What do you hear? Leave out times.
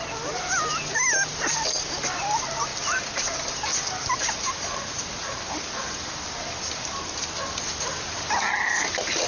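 Miniature Pinscher puppies whining and squealing in short high runs while they play, over many quick clicks and scuffles.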